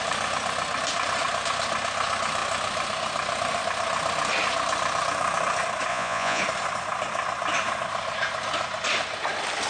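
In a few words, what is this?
tractor engine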